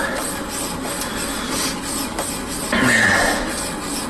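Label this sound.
breathing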